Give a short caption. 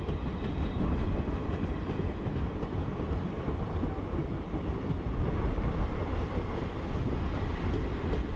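Express train of ICF passenger coaches passing at speed on the nearest track.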